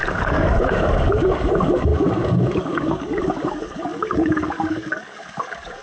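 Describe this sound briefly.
Water sloshing and gurgling around a camera held underwater.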